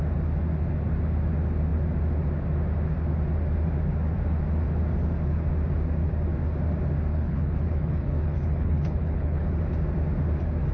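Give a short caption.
Steady cabin noise of a Boeing 737-800 in cruise, from its CFM56-7B turbofans and the airflow over the fuselage, heard from a window seat by the wing. A constant deep hum sits under an even rushing, with no change in pitch or level.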